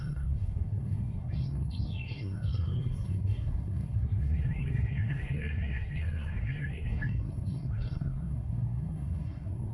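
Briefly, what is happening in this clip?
Birds chirping in short, scattered calls.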